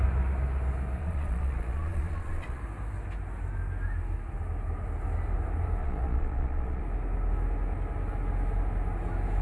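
EMD G26 diesel-electric locomotive running as it creeps slowly along the track, a steady deep engine rumble.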